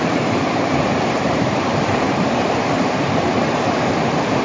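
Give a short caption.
Shallow mountain river rushing steadily over a stony riffle.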